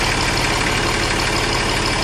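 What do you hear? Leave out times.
An engine idling steadily with a low, even hum.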